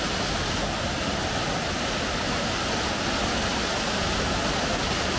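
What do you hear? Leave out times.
Waterfall: the steady, even noise of falling water, with no break or change.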